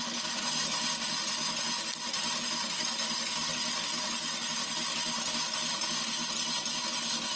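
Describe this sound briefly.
Model of the 1803 Pen-y-Darren locomotive running fast on compressed air at 2 bar, wheels and flywheel spinning free on a test stand.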